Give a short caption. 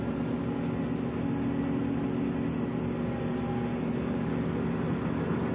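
Heavy diesel engines of a Sany excavator and a dump truck running steadily while soil is loaded.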